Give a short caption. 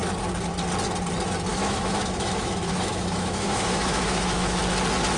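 Classic car's engine idling loudly as the car creeps past at walking pace. Its low, steady exhaust note wavers a few times.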